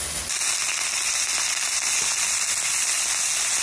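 Pork belly slices sizzling on a round griddle pan: a steady frying hiss dotted with fine crackles, cutting in suddenly about half a second in.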